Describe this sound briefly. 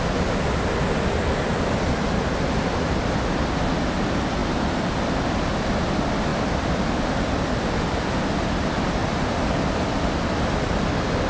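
Floodwater from a swollen creek rushing over a waterfall.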